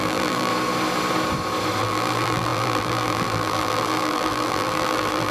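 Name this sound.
milling machine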